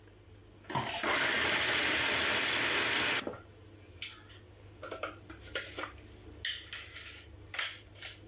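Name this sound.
food processor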